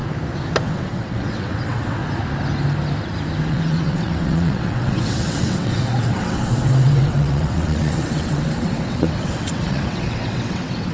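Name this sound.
vehicle engine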